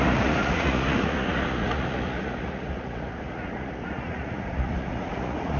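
Atlantic surf breaking and washing up a sandy beach at high spring tide, a steady rushing roar with wind buffeting the microphone. The surf is loudest at the start and eases off a little after a couple of seconds.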